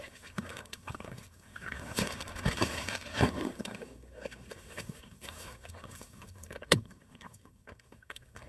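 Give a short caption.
Plastic scraping and rustling as a car's Bluetooth module and its wiring connector are handled behind the dashboard trim.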